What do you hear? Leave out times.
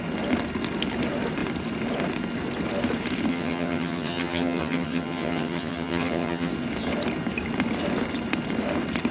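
GE dishwasher running its wash cycle: a steady hum from the pump with water spraying and splashing inside the tub.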